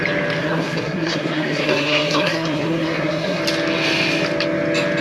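A boat engine running steadily at idle, a low even hum, with water lapping and small splashes over it.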